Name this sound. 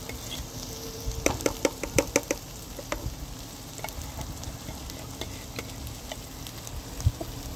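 frying pan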